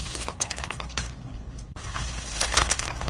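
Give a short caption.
Crinkly crackling as a glued layer of rhinestones is peeled off the skin of the forehead. It comes in two spells of many small crackles.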